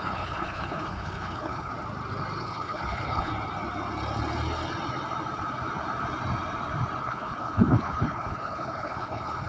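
Tractor-mounted front loader's engine running as it works a sand heap, its low rumble weakening about halfway through as it moves off, under a steady high whine. Two short, dull thumps near the end are the loudest sounds.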